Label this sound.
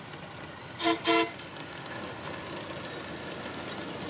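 miniature train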